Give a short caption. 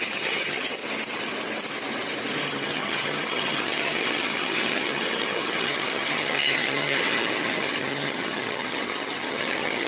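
Automatic pipe-to-flange welding machine at work: a steady, dense crackling hiss from the weld as the pipe turns under the torch.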